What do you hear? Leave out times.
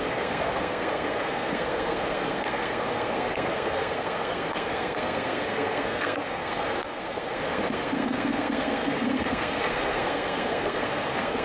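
Steady rush of flowing river water.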